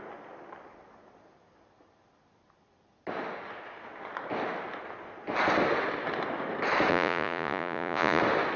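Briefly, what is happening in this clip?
Heavy gunfire.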